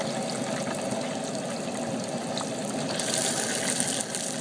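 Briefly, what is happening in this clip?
Propane turkey fryer running: a steady burner noise with the oil bubbling hard around a frying turkey.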